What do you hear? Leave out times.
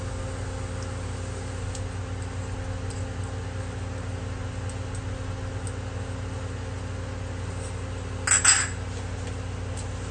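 Steady low electrical hum.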